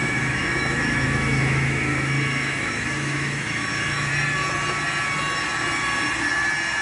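Steady machine noise from a motor running in the background: a constant high whine over a low hum that swells and fades.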